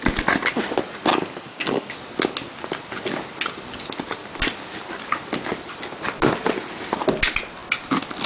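Cardboard shipping box being worked open by hand: fingers scratching and tearing at the flap and paper label, with irregular small clicks and crackles of cardboard and paper. The box is proving hard to open.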